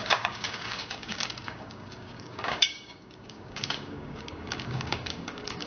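Foil ingredient sachets crinkling and rustling as they are handled and opened over a metal hot pot bowl: scattered sharp crackles and clicks, with a louder crackle just under two and a half seconds in.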